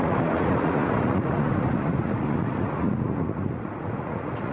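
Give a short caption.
Busy city road traffic: a steady wash of cars passing.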